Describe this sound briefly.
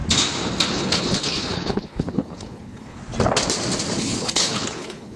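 Stunt scooter wheels rolling over concrete ramps, with many sharp clacks and knocks from landings and the deck hitting the surface, over wind on the microphone.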